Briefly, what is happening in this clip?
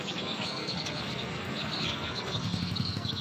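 A crowd of caged scaly-breasted munias chirping, many quick high chirps overlapping without a break, over the steady low running of an engine.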